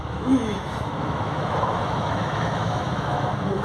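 Steady rushing background noise with a low hum, running unchanged; a brief voice sound about half a second in.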